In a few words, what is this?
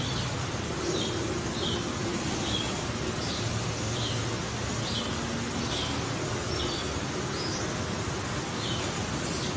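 bird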